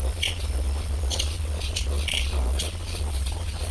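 A handful of faint, sharp computer mouse clicks, irregularly spaced, over a steady low electrical hum.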